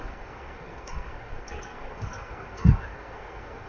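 Light clicks and taps of a stylus on a writing tablet as a word is handwritten, with a couple of soft low knocks.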